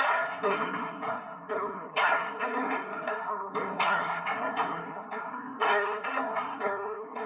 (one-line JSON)
{"title": "Calle 2 Nte., Centro, Cholula, Pue., Mexique - Cholula - Sanctuaire de la Vierge", "date": "2021-11-12 13:30:00", "description": "Cholula\nSantuario de la Virgen de los remedios\ncloches en volée manuelle.", "latitude": "19.06", "longitude": "-98.30", "altitude": "2153", "timezone": "America/Mexico_City"}